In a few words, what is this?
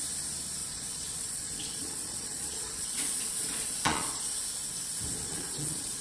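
running water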